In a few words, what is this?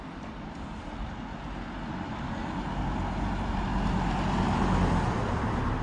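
car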